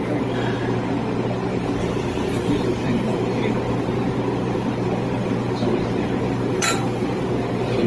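Steady low hum of a kitchen appliance motor, with one sharp clink about six and a half seconds in from a spoon knocking against the glass mixing bowl.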